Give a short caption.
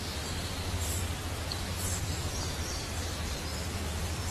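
Steady low electrical hum from a Stealth Cam trail camera under a faint hiss, with a few brief, faint high bird chirps.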